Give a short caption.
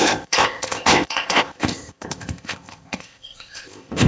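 Household cleaning and tidying sounds: hands rubbing and wiping surfaces, many clicks and knocks of objects being handled, and several stretches of hiss.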